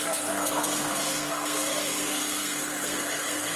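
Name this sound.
machine noise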